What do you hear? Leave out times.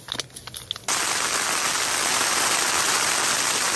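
Light crinkling and clicking handling sounds.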